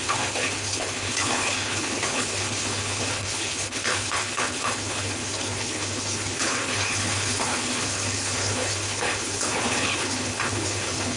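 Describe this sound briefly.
Onion, tomato and green chilli masala sizzling in a frying pan, the base for an omelette, while a metal spatula stirs and scrapes it, knocking sharply against the pan now and then.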